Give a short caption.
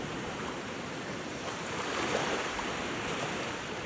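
Small ocean waves breaking and washing up over sand and rounded rocks at the shoreline, the wash rising and falling in long surges, with wind buffeting the microphone.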